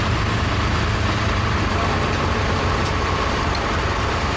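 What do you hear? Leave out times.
Vintage tractor engine running steadily as it pulls a mounted plough through the soil.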